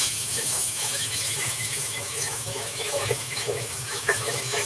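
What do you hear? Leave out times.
Kitchen tap running in a steady stream, filling a cooking pot with water.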